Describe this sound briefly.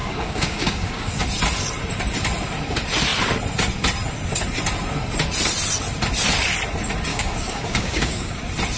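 Passenger train coaches rolling past at close range: a steady rumble and rush from the wheels, broken by repeated clicks as they run over the rail joints.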